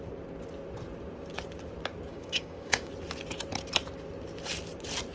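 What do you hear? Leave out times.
Packaging for a replacement phone battery being handled.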